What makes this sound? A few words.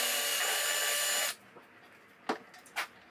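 drill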